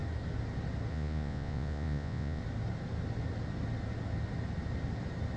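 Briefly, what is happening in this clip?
Scania K230UB city bus's rear-mounted five-cylinder diesel idling steadily while the bus stands still, heard from inside the passenger cabin. A faint steady high whine sits over the low engine hum.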